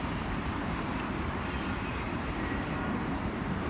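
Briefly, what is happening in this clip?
Freight train of tank cars and coal gondolas rolling past: the steady rumble and rattle of steel wheels on rail.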